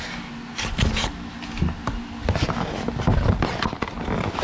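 Cardboard and paper packaging being handled while a product is unboxed: irregular taps, clicks and rustles, with a cluster of sharper clicks a little past the middle.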